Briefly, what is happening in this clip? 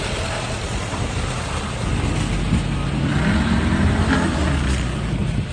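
Nekaf M38A1 Jeep's engine running under load as it drives off-road through grass and mud.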